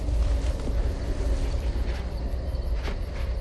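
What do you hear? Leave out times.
Outdoor dusk ambience: insects chirping in a steady, even rhythm over a low rumble.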